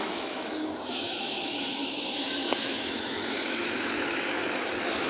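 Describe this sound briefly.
A car driving past on the road.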